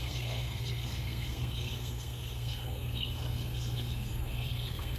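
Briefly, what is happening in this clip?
Outdoor insect and bird chorus.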